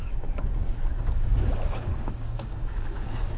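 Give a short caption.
Steady low hum of a boat sitting offshore, with water splashing against the hull and a few light ticks.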